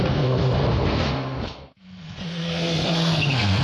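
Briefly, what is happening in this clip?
Turbocharged World Rally Car engines driven hard through wet tarmac bends, the first a Ford Escort WRC. The engine note rises and falls as the drivers lift and accelerate.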